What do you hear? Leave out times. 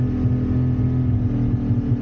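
2001 Yamaha VMAX 600 snowmobile's three-cylinder two-stroke engine running steadily at a constant pitch while being ridden.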